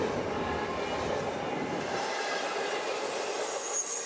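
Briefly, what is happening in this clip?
Container-laden intermodal freight cars rolling past: a steady rumble and clatter of steel wheels on rail, with brief wheel squeals now and then.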